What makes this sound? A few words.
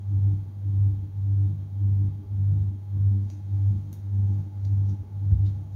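hum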